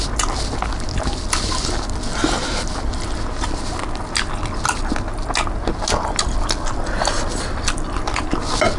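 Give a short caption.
Two people chewing and biting mouthfuls of rice and mutton curry eaten by hand, with many small wet clicks and occasional crunches.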